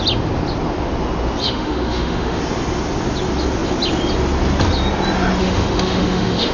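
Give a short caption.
Inside a moving trolleybus: the electric drive hums steadily.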